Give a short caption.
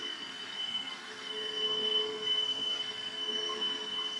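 Bissell SpotClean portable carpet cleaner's suction motor running with a steady high-pitched whine, its level wavering as the hand tool is worked over the carpet.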